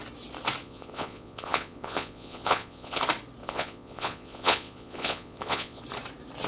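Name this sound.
paper money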